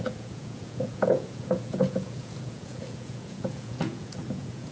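A few light knocks and clicks of statue pieces being handled and fitted together by hand, irregularly spaced, the loudest a little over a second in.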